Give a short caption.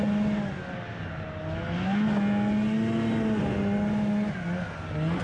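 Arctic Cat 370 two-stroke snowmobile engine heard from the rider's seat, revving up and down again and again as the throttle is worked through the trees.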